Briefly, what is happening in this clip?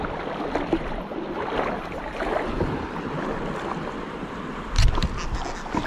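Shallow water sloshing and splashing around legs being waded through.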